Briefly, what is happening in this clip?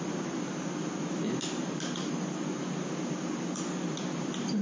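Small scattered clicks and snaps of fresh lotus seeds being peeled by fingers and bitten, about eight in all.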